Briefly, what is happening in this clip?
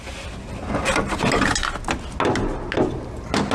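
Power ratchet on a long extension spinning out the bolt that holds the engine's ground-wire eyelets.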